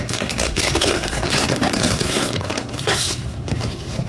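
A clear plastic sleeve crinkling, with paper rustling, as envelopes and letter sheets are slid out of it. The scratchy crackling comes in irregular bursts and dies down about three seconds in.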